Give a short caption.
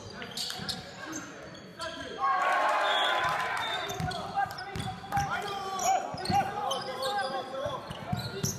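Basketball bouncing on a hardwood gym floor during play, with players' and spectators' voices echoing in a large hall.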